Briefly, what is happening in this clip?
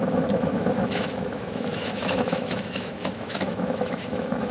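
Wood fire burning in a rocket mass heater's firebox, sticks standing upright in the feed tube: a steady draft sound with many scattered sharp crackles.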